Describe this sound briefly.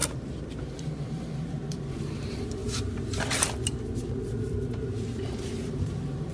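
Split firewood being handled.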